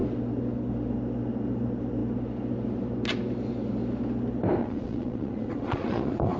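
Kitchen handling sounds: scattered sharp knocks and clicks of utensils and cookware being moved and set down, a strong knock about four and a half seconds in and a quick cluster near the end, over a steady low hum.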